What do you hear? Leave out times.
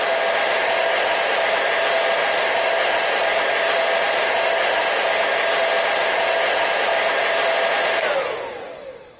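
Hair dryer running with a steady rush of air and a constant whine.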